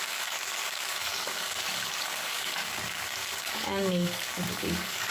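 Diced potatoes and vegetables frying with fish fat in hot oil in a kadai, stirred with a wooden spatula: a steady sizzle with small clicks and scrapes. About four seconds in there is a brief, louder pitched sound.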